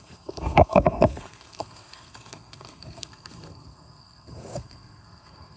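Paper bag holding the wasp combs handled and opened: a short, loud burst of rustling and knocks about half a second in, then faint scuffs, with a small rustle near the end. A steady high insect trill runs underneath throughout.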